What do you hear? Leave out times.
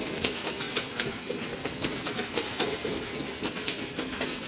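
Passenger train's carriages running past close by, wheels clattering over the rail joints in a dense clickety-clack.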